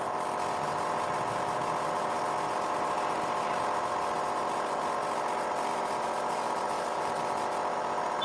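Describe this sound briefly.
Air compressor running with a steady, even hum, supplying air to a paint spray gun.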